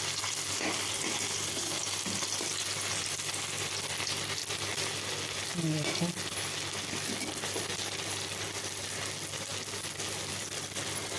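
Slices of rolled colocasia-leaf fritter shallow-frying in refined oil in a kadhai: a steady sizzle with scattered sharp crackles. A spatula stirs and scrapes as the pieces are turned to brown them.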